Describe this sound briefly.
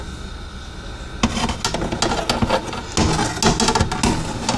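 Metal wire cooking rack clattering and scraping as it is handled and slid into the rack slots of an air fryer oven, in two bouts of quick clicks and scrapes with a quieter pause between.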